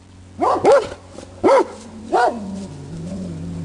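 A dog barks four times, two quick barks then two spaced about three-quarters of a second apart, each bark rising then falling in pitch.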